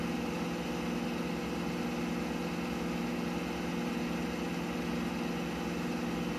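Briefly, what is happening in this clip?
CNC milling machine running steadily with its spindle turning a small workpiece, the mill working as a lathe: an even hum made of several constant tones that does not change in level.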